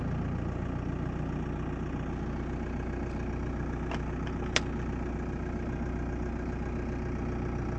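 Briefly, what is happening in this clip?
Volkswagen Passat B4's 1Z 1.9 TDI four-cylinder turbodiesel idling, heard from inside the cabin.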